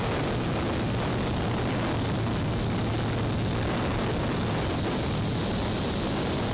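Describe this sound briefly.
Electric RC model Cessna 182 in flight, heard from its onboard camera: a high steady whine from the motor and propeller over loud rushing wind on the microphone. The whine shifts slightly up and down in pitch a few times with the throttle.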